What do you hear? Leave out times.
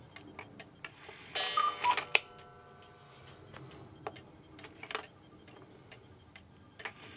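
30-hour German cuckoo clock ticking steadily. Several times its cuckoo calls, two-note pipe calls in bursts.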